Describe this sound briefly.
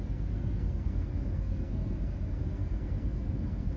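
Steady low rumble of a 2000 Chevy Express van idling with its newly recharged air conditioning running, heard from inside the cab.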